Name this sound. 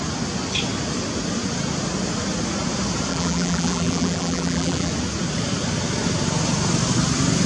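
background noise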